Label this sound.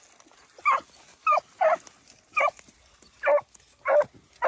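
dog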